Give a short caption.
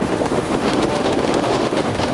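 Steady wind rushing over the microphone from a moving car, mixed with the car's engine and tyre noise.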